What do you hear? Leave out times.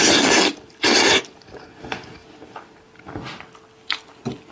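A person eating spiced sheep's head meat.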